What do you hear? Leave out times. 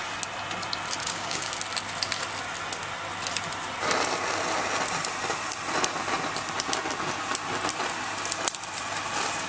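Boiled, sea-salted king crab legs sizzling on a wire grill over an open gas flame, a steady hiss full of sharp crackles and pops. A few louder knocks come through.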